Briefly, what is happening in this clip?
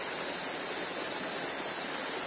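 Waterfall water rushing down over rock into a pool.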